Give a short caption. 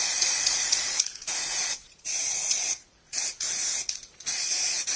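Aerosol spray paint can hissing as black paint is sprayed onto iron parts: a run of short bursts.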